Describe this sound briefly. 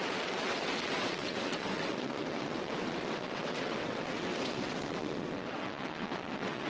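Surf washing up a sandy beach: a steady rush of small breaking waves.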